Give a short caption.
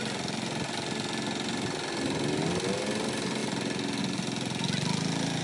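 Kubota walk-behind two-wheel tractor's single-cylinder diesel engine running steadily under load as the tractor drags its blade through loose soil.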